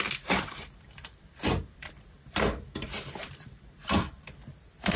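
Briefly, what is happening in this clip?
Thick, glossy slime being pressed, folded and poked by hand, giving irregular sharp clicks and crackles.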